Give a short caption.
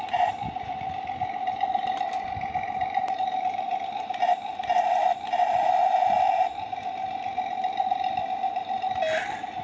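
Battery-powered remote-control toy excavator running: a steady high-pitched whine throughout.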